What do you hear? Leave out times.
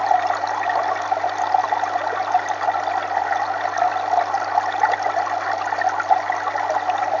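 Steady running, trickling water with no break, and a faint steady low hum beneath it.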